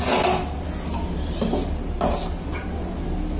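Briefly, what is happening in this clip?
Pots and metal kitchen utensils knocking and clinking.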